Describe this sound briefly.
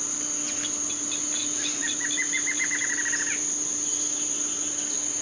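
Insects droning in a steady, high-pitched whine.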